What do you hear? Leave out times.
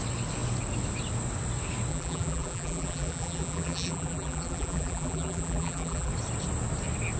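Steady high-pitched insect chorus, an unbroken drone over a low steady rumble.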